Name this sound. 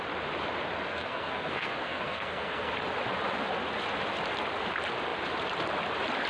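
river water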